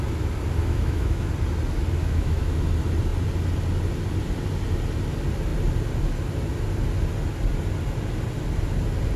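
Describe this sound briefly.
Inside a car's cabin while it drives slowly: a steady low rumble of engine and tyre noise.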